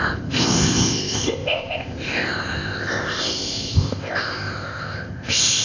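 Heavy, noisy breathing: several long breaths of about a second each, the loudest about half a second in and near the end.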